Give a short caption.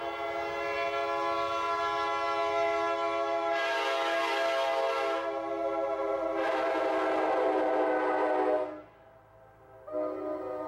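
Nathan K5LA five-chime locomotive air horn, a Holden double-tagged casting, sounding one long steady chord that grows louder as it is held.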